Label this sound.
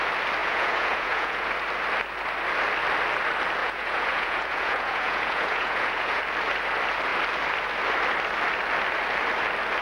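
audience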